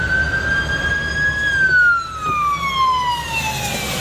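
Emergency vehicle siren wailing: a high tone held steady, then falling slowly for a couple of seconds, and starting to rise again near the end. A steady low rumble runs underneath.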